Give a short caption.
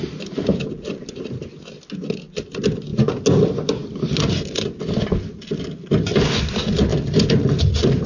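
Scraping, clicking and rustling of hands and tools working on wiring inside an air handler's control compartment.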